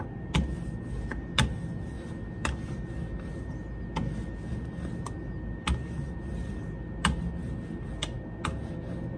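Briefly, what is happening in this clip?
A wooden rolling pin is rolled over a crocheted doily pressed onto a soft clay slab, making a low rubbing rumble.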